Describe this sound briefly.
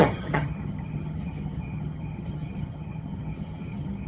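Small hard objects knocked on a desktop while a pipe is lit and smoked.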